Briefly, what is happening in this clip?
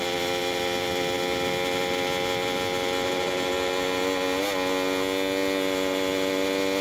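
Small engine of a motorized bicycle running steadily under way, its pitch sagging and picking up a few times with the throttle, over wind and road noise.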